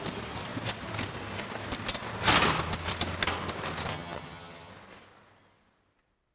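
Outdoor noise on a camcorder microphone: a steady rumble and hiss with scattered sharp clicks and knocks and a louder rush about two seconds in. It fades out to silence around five and a half seconds in.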